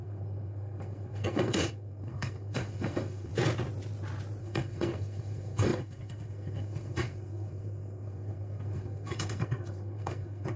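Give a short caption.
Scattered clicks, knocks and scrapes of a spatula working a non-stick frying pan on a gas hob, over a steady low hum.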